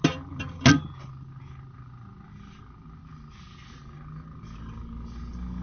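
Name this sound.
rubber rubbing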